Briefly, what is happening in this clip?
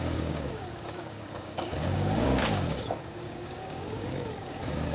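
Forklift engine revving up and falling back again and again as the operator works the clamp and mast hydraulics.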